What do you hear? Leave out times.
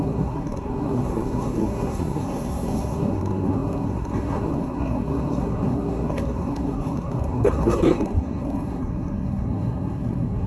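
Steady kitchen background hum with a few light knocks and clicks from handling on the work table, a short cluster of them.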